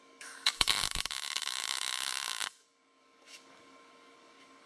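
MIG welder striking an arc to lay a tack weld on square tubing: a few sharp pops at the start about half a second in, then a steady crackle for about two seconds that cuts off suddenly. The welder is set to a really low voltage, to tack in and fill a gap.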